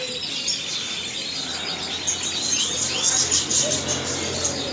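A flock of small aviary birds, canaries and finches, chirping and twittering together. The quick rising and falling chirps thicken about halfway through.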